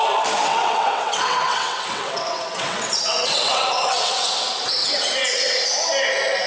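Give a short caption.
A basketball bouncing and being dribbled on a gym floor during play, with indistinct voices of players and onlookers calling out throughout, echoing in the gymnasium.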